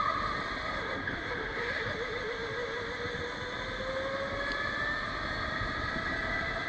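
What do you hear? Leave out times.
Electric go-kart motor whining steadily from onboard, its pitch rising and falling slowly with speed, over tyre and road noise.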